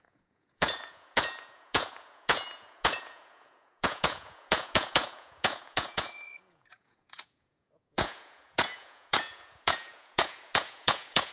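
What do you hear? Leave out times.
Handgun fired in rapid strings during a practical shooting stage.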